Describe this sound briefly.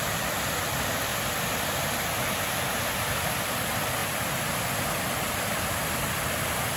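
River water, running high after rain, pouring over a low stepped concrete weir: a steady, even rushing.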